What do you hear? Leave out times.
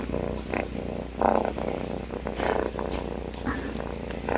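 Tabby-and-white kitten purring steadily right against the microphone, with a few brief soft noises over the purr.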